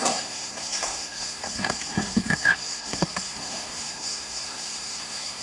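Crickets chirping steadily in a high, even pulse, with a few soft knocks and rustles about two to three seconds in.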